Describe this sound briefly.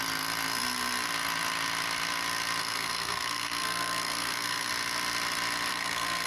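Rotary hammer drilling into a concrete walkway slab, running steadily.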